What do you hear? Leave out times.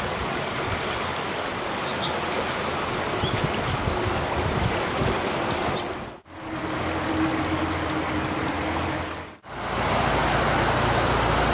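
Rushing mountain stream with an American dipper singing over it.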